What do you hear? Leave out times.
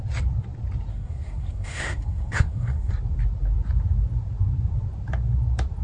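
Leather being handled: a stitched bridle-leather key case squeezed and its key strap slid in and out, light rubbing with scattered small clicks over a low steady hum. After a cut it is quieter.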